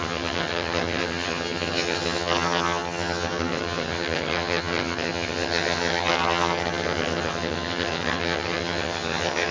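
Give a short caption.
A small car's engine running hard as it circles the vertical wooden-plank wall of a well-of-death pit, with rumbling from the planks.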